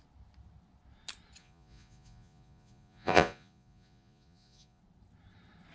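Small metal tools and reel parts clicking on a plastic tray: a few light clicks, then one sharp, louder clack about three seconds in as a pair of tweezers is set down on the tray.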